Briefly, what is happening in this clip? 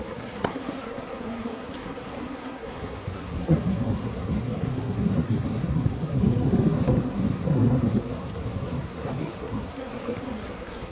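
Honeybees buzzing steadily around an open hive, a calm colony's hum.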